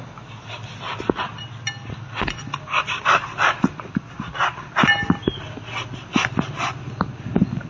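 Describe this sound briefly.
A knife cutting and prying the thick rind off a large green fruit: a run of irregular, crisp cuts and snaps.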